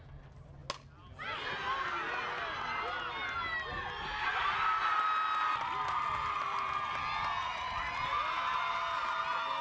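A softball bat cracks against the ball once, about half a second in, after a brief hush. Right after it, a crowd of spectators and players breaks into loud cheering and high-pitched screaming for a home run.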